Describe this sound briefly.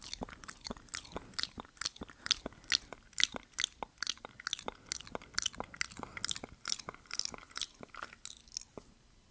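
Close-miked wet mouth sounds of ASMR "ear eating".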